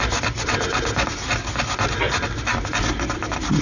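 A coin scratching the coating off a scratch-off lottery ticket: a quick run of short, faint scrapes.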